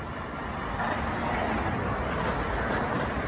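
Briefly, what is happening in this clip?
Passenger train passing close by on the tracks below, with steady wheel-on-rail rumble.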